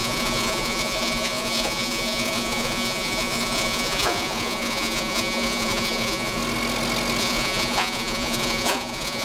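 Heavy diesel construction machinery idling with a steady drone, and a few short knocks about halfway through and near the end.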